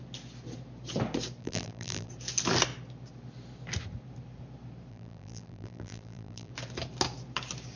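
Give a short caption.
Rustling, clicking and knocking of craft supplies being handled on a work table.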